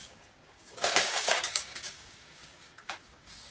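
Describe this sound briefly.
Paper banknotes being counted by hand: crisp rustling and flicking of the bills.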